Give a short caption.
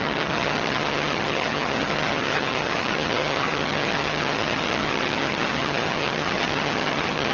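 Muddy flash-flood water rushing and churning down a sandstone creek bed, a steady, unbroken rush of turbulent water. The normally calm creek has been turned into a torrent by a thunderstorm upstream.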